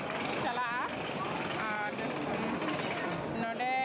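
A voice talking in short bursts over a loud, steady din of railway station background noise.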